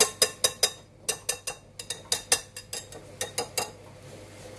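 Wire balloon whisk clinking against a mixing bowl while stirring a thick quiche filling: a run of sharp, irregular clinks that stops about four seconds in.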